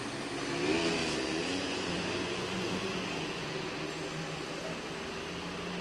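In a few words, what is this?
train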